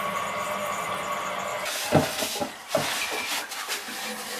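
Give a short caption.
Toilet tank refilling.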